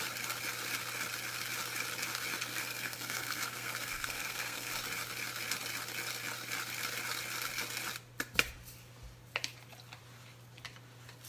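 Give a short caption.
Handheld sesame grinder being twisted, grinding toasted sesame seeds.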